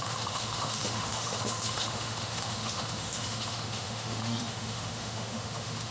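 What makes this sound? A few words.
simmering sauce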